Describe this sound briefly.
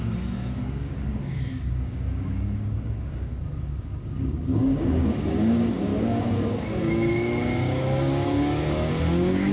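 Car engines heard from inside a car's cabin, running and revving, their pitch rising and falling repeatedly.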